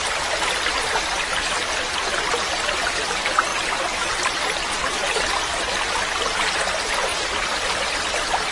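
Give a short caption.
Water trickling and splashing steadily from a bamboo fountain spout into a pool, a continuous fine patter of small splashes.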